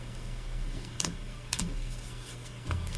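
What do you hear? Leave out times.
Trading cards being handled and set down on the table mat.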